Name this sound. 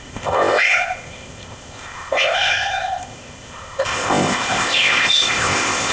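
cat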